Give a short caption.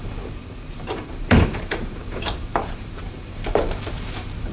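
A room door being shut.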